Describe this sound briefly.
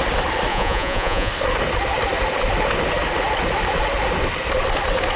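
Bambu Lab 3D printer running while it prints, giving a steady fan hiss with a faint high motor whine.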